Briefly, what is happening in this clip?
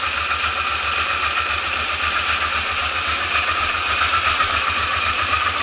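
Honda Transalp's V-twin engine idling steadily.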